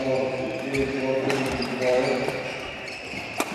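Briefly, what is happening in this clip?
Badminton racquets striking a shuttlecock during a fast doubles rally.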